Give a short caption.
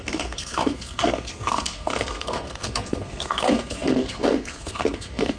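Biting and chewing solid ice: repeated sharp cracks and crunches as pieces snap off a clear ice block and are chewed, coming in irregular clusters with a couple of short quieter pauses.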